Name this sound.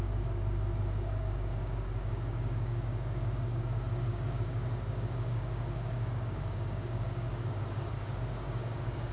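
car engine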